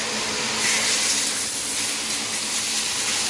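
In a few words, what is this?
fan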